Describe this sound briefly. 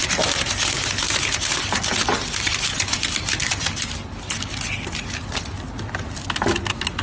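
Paper banknotes flicked one by one in fast hand-counting.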